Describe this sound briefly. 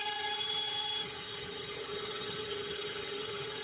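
CNC router running, its AMB/Kress FME1050 spindle giving a steady whine.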